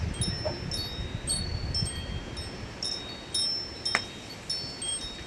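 Wind chimes ringing lightly: scattered clear high tones at several fixed pitches, coming and going. A single sharp click sounds about three-quarters of the way through.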